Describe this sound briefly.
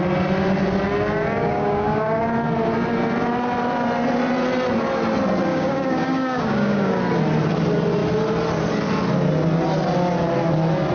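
Engines of several compact dirt-track race cars running hard on the oval, overlapping and rising and falling in pitch as the cars rev, lift and pass.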